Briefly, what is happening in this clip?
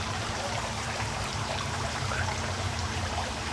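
Water from a swimming pool's spillway splashing and trickling steadily, over a steady low hum.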